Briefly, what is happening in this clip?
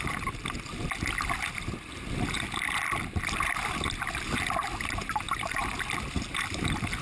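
Fast-moving river water washing and splashing over a camera held at the surface.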